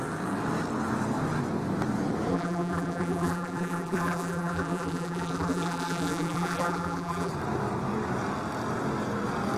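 A pack of BriSCA F1 stock cars racing, their V8 engines making loud, steady, overlapping engine noise.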